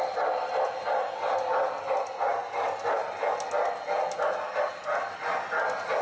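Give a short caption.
Model freight train running on the layout's track behind the bridge.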